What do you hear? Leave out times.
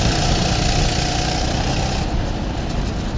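Go-kart engine heard onboard, running under throttle.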